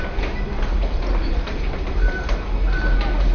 Sec., Zhongxiao E. Rd., 大安區, Taipei City - Underground street
Daan District, Taipei City, Taiwan